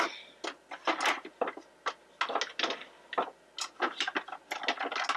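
Rummaging through makeup products: irregular clicks and rattles of plastic tubes and cases knocking together while a lipstick is picked out.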